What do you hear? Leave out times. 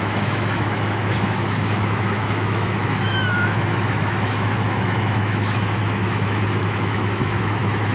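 Kitten mewing.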